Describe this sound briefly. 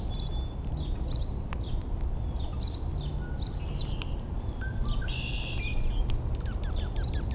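Small backyard songbirds chirping and calling in short, scattered notes.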